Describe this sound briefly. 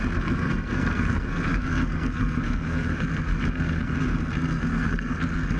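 Snowmobile engine running steadily at cruising speed over a constant rushing noise.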